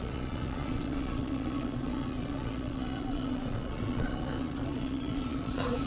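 Deutz-Fahr Agrotron M420 tractor engine running steadily under load as it pulls a McHale 991BE bale wrapper, heard from the driver's seat, with a steady whine that sets in about half a second in and a short squeak near the end.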